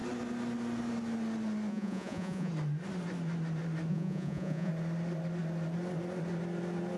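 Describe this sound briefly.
VW Golf III GTI 16V race car's two-litre four-cylinder engine running hard at racing speed, heard from inside the cabin. Its note climbs slowly and falls back several times.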